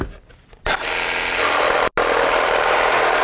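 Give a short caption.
A few light knocks.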